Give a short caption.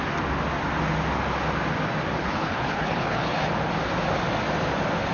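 Road traffic going by.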